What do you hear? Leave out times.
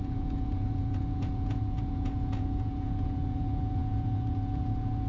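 Jet airliner cabin noise: a steady low rumble of engines and rushing air with a constant hum on top.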